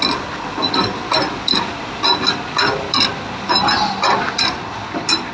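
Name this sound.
sand sieve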